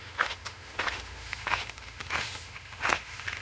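Footsteps on loose stone ballast at a steady walking pace, about six steps.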